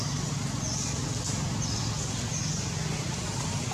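A steady low rumble runs underneath, with a short, high chirp repeating about once or twice a second.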